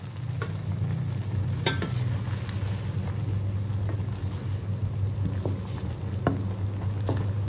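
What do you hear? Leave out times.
Wok of pork bekasam and cassava-leaf soup heating back to the boil, with scattered pops and ticks over a steady low hum.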